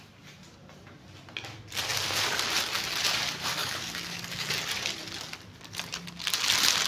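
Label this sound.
plastic bag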